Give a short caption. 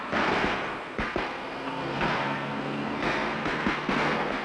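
Early motor cars of around 1907 driving fast on a dirt road, engines running.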